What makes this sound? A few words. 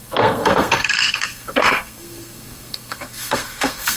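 knocks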